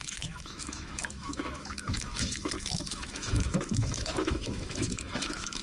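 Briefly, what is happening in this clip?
Fishing pliers clicking and scraping against a Spanish mackerel's toothy jaw and the hook as the hook is worked free.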